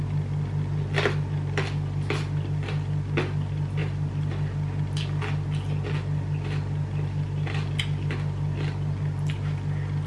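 Close-up eating sounds: chewing, with irregular short crunches and wet mouth clicks as beef rib and food are bitten and chewed, over a steady low hum.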